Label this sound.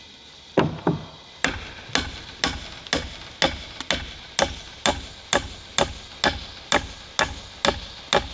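wood chopping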